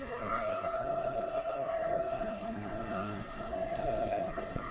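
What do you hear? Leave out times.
Outdoor civil defense siren sounding a tsunami warning.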